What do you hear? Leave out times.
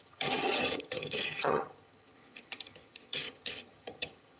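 Small steel scraper scraping old finish off the wooden body of an antique hand plane in runs of rapid short strokes, with pauses between runs.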